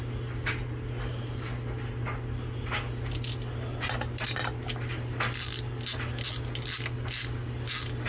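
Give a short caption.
Socket and ratchet turning a spark plug into a new air-cooled cylinder head.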